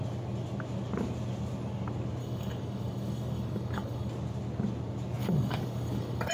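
Hand arbor press pressing a steel bearing into the machined pocket of an aluminium torque-converter cover: a few light metal clicks, then a loud metallic clank that rings briefly, and a sharp click near the end as the bearing seats on its ledge. A steady low hum runs underneath.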